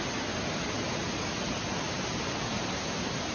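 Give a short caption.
Wide curtain waterfall pouring over a broad crest and down through rocks into a pool: a loud, steady rush of falling water.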